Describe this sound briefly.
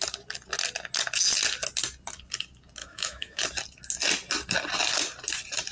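Foil wrapper of a soccer trading-card pack crinkling and tearing in irregular bursts as it is handled and ripped open.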